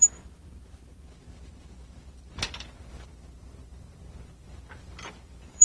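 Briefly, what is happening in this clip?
Rope lock on a counterweight fly system's locking rail being worked open and closed by its handle.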